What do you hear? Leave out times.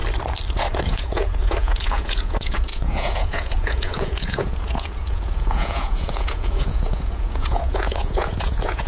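Close-miked eating: steady chewing and crunching of a filled flatbread and glass noodles, with many small wet clicks. There are three louder slurps of noodles.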